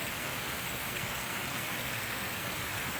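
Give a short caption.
Steady rain falling, an even hiss with no break or change.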